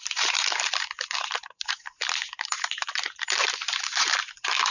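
Clear plastic parts bag crinkling and crackling in irregular bursts as hands handle it and pull it open. There is a soft knock right at the start.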